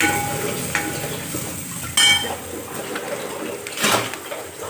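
Steel ladle scraping and clinking against a metal kadhai while stirring chilli powder into a thick onion-tomato masala. There are three ringing clinks; the loudest comes about two seconds in.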